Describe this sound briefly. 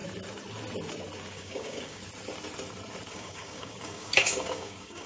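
Sugar syrup bubbling steadily in a pot as rasgulla cook in it.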